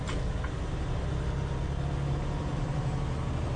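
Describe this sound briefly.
Inside a semi-truck cab: the turn signal ticks steadily over the diesel engine and road noise for the first part.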